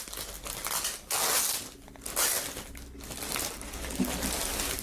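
Clear plastic poly bag crinkling and rustling as a folded T-shirt is pulled out of it, in several loud bursts about a second apart with quieter rustling between.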